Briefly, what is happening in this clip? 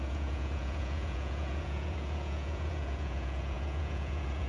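Massey Ferguson 385's four-cylinder diesel engine running steadily under load as the tractor pulls a heavily loaded sugarcane trolley.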